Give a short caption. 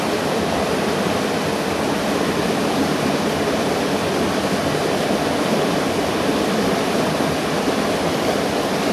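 Water pouring down a small rocky cascade into a river pool: a steady, unbroken rush of splashing water.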